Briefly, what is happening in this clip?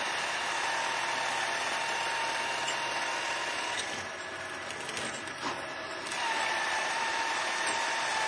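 Drill press running, its twist bit cutting through a stack of steel sprocket blanks with a steady whine.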